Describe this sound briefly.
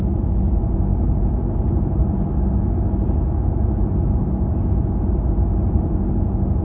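Car cruising at a steady highway speed, heard from inside the cabin: a constant engine hum over low tyre and road rumble, with no change in pitch.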